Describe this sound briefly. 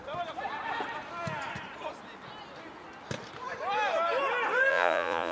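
Footballers' voices shouting and calling across an outdoor pitch, with a few dull thuds of the ball being kicked.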